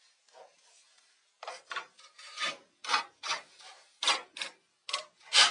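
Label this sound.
rasping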